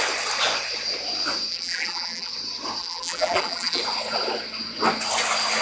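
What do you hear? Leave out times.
Cloudy, sandy well water gushing out of a PVC discharge pipe and splashing into a steel settling tank as a newly drilled well is developed.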